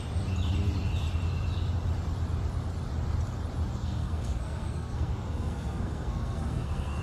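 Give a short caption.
Outdoor background.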